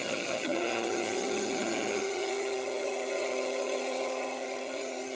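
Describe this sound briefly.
Steam locomotive whistle of Union Pacific Big Boy No. 4014 sounding one long chord.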